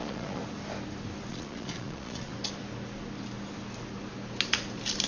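Lettuce leaves handled and laid onto a burger bun: faint crisp crinkles and a few soft clicks, the loudest cluster near the end, over a steady low hum.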